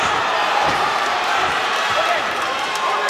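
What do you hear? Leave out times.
Ringside crowd shouting and calling out, many voices overlapping, with occasional dull thuds as the bare-knuckle fighters trade blows.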